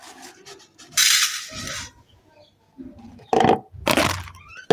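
Metal cookware clinking and rattling in several short, sharp bursts, loudest in the second half.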